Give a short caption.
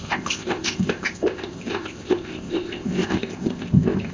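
Close-miked chewing of a mouthful of asparagus and steak.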